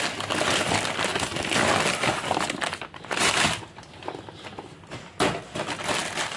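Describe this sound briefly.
Plastic wrapping and a torn kraft-paper mailer crinkling and rustling as a plastic-wrapped bundle of plastic bags is pulled out and set down. The rustling comes in irregular bursts with quieter gaps.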